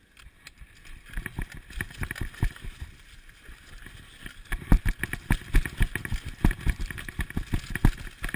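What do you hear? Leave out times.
Trek Remedy full-suspension mountain bike rattling and knocking down a rocky dirt trail at speed, with tyre noise and wind on the microphone. It starts quiet.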